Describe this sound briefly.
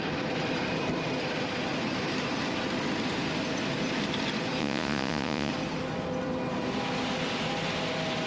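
John Deere combine running under load while harvesting soybeans: a steady, loud machine noise of engine and threshing and header drives, with a constant whine.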